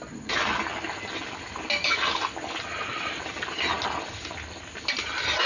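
Chicken and bamboo-shoot curry bubbling and sizzling in a metal wok, with a few sharp metal clinks against the pan, the loudest near the end.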